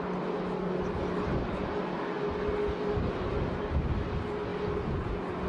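Jet engines of a Boeing 777 running as it rolls along the runway: a steady rush of jet noise with a held hum in it. Gusts of wind buffet the microphone underneath.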